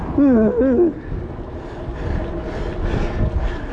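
A man's wordless, drawn-out groan about half a second in, then a steady low rumble of wind and riding noise on the microphone while cycling uphill.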